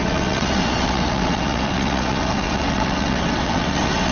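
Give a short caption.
Schramm 450WS drilling rig running steadily at a constant engine speed.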